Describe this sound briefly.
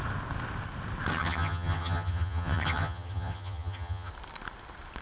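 Shallow sea water washing against and over a camera sitting at the waterline.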